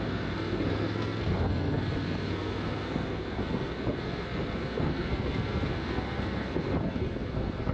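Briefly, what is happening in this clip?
Honda NC750X's parallel-twin engine running while being ridden, with wind rushing over the microphone.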